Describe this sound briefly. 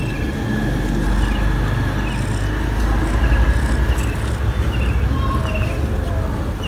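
Steady low rumble in the background.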